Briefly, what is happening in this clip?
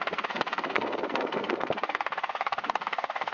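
Loud, steady helicopter engine and rotor noise heard inside the cabin of a small Robinson helicopter in cruise flight.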